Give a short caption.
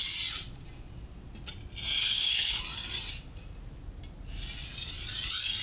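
Knife blade being sharpened on a Naniwa Professional 600-grit whetstone.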